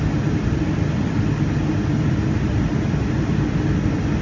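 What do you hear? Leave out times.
Boeing 757-200 cabin noise heard from a window seat beside the wing: the turbofan engines and airflow over the fuselage make a steady, unchanging deep rumble, with faint steady tones above it, as the airliner descends.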